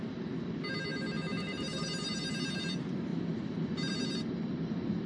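A phone ringtone ringing in bursts of about two seconds with short gaps between them, the last ring cut short about four and a half seconds in as the call is answered. Under it runs a steady low rumble from the passing freight train.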